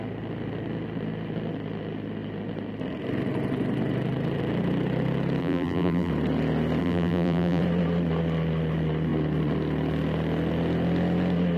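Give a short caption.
Quarter midget race car's single-cylinder Briggs & Stratton Animal engine running hard at racing speed, heard close from the car itself.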